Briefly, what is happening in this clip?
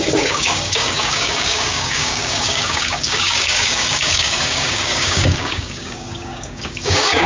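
Kitchen tap running into a stainless-steel sink while pots, pans and dishes are rinsed, with scattered clinks and knocks of metal and crockery.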